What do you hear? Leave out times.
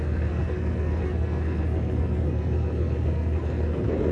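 Engine driving an Advance D300 marine gearbox running steadily on a test run.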